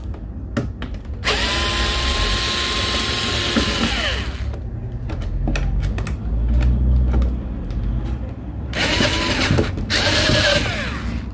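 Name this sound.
cordless screwdriver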